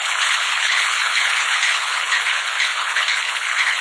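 A large congregation clapping, a steady, dense applause.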